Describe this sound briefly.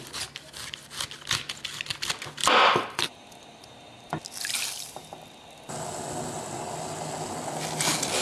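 Knife slicing through a cauliflower head on a wooden chopping board: a run of crisp crunching cuts and knocks.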